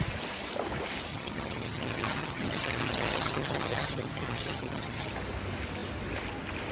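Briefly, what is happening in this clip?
Steady rush of wind on the phone microphone and water in a flooded street.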